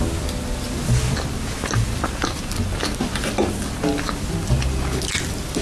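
Eating sounds: a metal fork cutting into soft sponge cake and clicking sharply against a ceramic plate, with soft chewing between the clicks.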